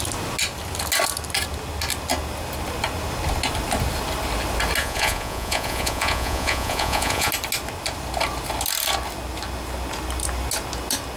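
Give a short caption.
Valve-cover bolts being threaded in and tightened on a Honda GC160 engine: scattered small metallic clicks and taps.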